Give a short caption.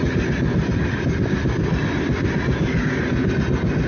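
Freight train of open-top gondola wagons passing close by: a steady rumble of steel wheels on the rails with a fast, continuous run of knocks as the wheels cross the rail joints.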